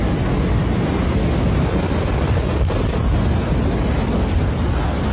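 Rockslide thundering down a mountainside: a loud, continuous, deep rumble of falling rock and debris that cuts off suddenly near the end.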